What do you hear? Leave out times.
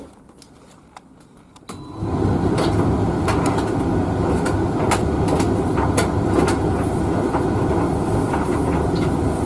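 Hoover VTV581NC vented tumble dryer starting an extra dry cycle.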